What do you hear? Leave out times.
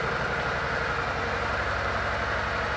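A few light clicks.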